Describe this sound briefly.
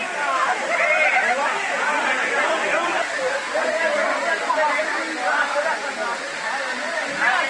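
Many people talking and calling over each other, a crowd's chatter, over the steady rush of a waterfall.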